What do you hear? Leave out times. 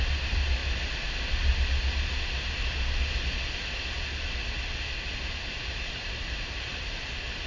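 Water pouring over a river diversion dam's spillway at high flow, a steady rushing hiss of falling water and whitewater with a low rumble underneath.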